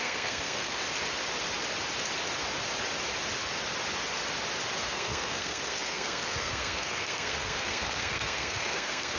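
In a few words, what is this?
rain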